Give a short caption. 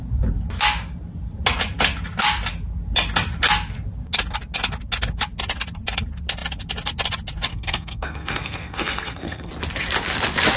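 Irregular metal clicks and clinks of hardware being handled and screwed by hand into a steel standing-desk frame.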